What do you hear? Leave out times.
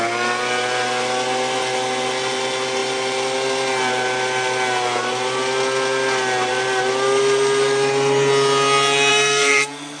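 DeWalt benchtop thickness planer running.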